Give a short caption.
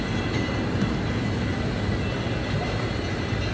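Bottling-line machinery running: a steady mechanical hum and rumble from the rotary filling and capping machine and the bottle conveyor, with a few faint, steady high-pitched whines over it.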